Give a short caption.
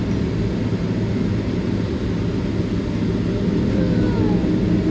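Steady engine drone and air rush of a Boeing 767-300ER, heard from inside the passenger cabin while it is on the ground before takeoff, with several even hum tones over the rumble.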